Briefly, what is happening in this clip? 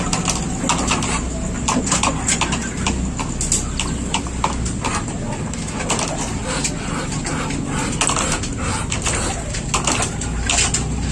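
Muscovy ducks and chickens moving about on a gravelly pen floor, giving irregular light clicks and taps.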